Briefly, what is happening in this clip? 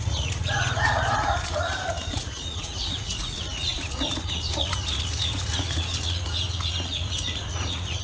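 A group of Pekin ducklings peeping together, a dense stream of rapid, overlapping high peeps with louder bunches of calls now and then, over scattered clicks of bills pecking at feed in a metal basin.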